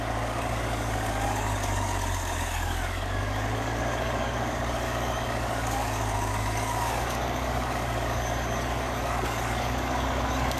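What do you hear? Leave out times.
Hyundai Galloper SUV's engine running at low revs as it crawls through deep snow, its note stepping up and down with the throttle.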